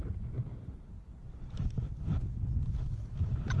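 Wind rumbling on the microphone, with a few faint knocks and rustles.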